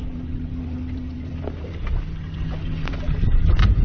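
Boat motor idling: a low steady hum with a few light clicks, louder near the end.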